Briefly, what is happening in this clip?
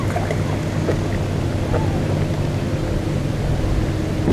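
A steady engine drone.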